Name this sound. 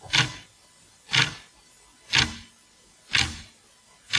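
ticking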